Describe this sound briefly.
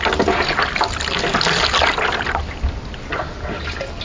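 Water pouring and splashing onto raw chicken livers and gizzards as hands rub and squeeze them clean in a tray, with wet squelches of the meat.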